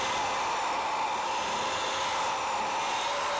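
Craftsman electric drill running at a steady speed with a high motor whine, drilling the head off a pop rivet.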